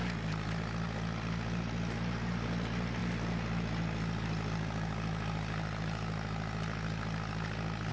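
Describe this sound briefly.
Ferguson FE35 tractor's four-cylinder engine running steadily.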